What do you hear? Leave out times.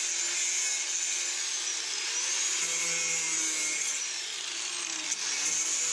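Corded angle grinder cutting and grinding rusted steel sheet metal, its whine dipping and rising again several times as the disc is pressed into the metal and eased off, while the rot is cut out of a truck's cab corner.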